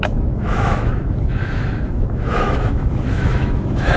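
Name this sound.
breathing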